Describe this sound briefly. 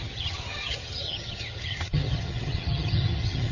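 Wild birds chirping and singing in the background.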